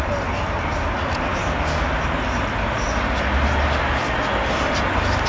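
Steady road traffic noise with a deep rumble underneath.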